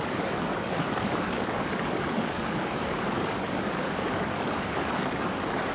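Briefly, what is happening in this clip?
Shallow mountain stream running over rocks in small cascades: a steady, even rush of water.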